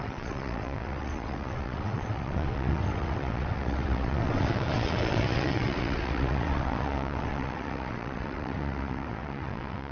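City road traffic passing: the tyre and engine noise of cars and a double-decker bus swells to its loudest about five seconds in, then eases off. A deep engine rumble runs underneath until about eight seconds in.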